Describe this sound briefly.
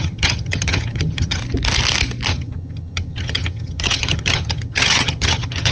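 Plastic Rubik's cube being turned fast by hand.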